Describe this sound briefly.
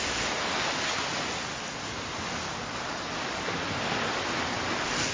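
Wind rushing over the onboard camera's microphone of a flying radio-controlled model plane, a steady hiss.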